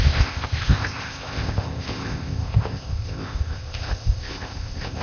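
Steady high-pitched insect chorus in a grass field, with irregular low rumbling bumps underneath.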